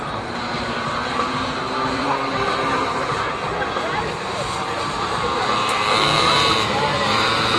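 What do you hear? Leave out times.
Small minibike engines buzzing round a dirt track, their pitch rising and falling as they rev, with people's voices mixed in.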